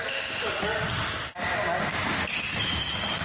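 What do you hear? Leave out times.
Live sound of an indoor basketball game: a basketball bouncing on the hardwood court and players' voices, echoing in a large gym.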